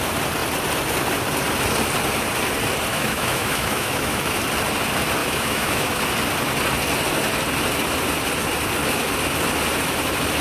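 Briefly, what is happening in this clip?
Heavy rain pouring steadily onto a greenhouse roof: a loud, even hiss.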